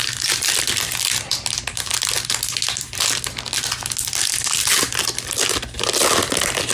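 Crinkling and tearing of a Magic: The Gathering booster pack's foil wrapper as it is ripped open and handled, a dense irregular crackle with the loudest burst about six seconds in.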